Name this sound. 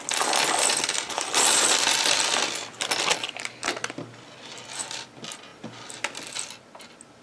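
plastic bricks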